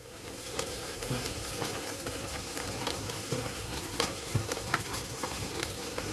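A pot of stuffed peppers sizzling and bubbling as they cook in their liquid, with many small scattered pops over a steady hiss, and a steady hum underneath.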